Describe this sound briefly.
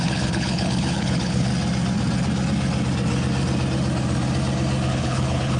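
Turbocharged Ford 4.6-litre two-valve V8 being started: the starter cranks briefly.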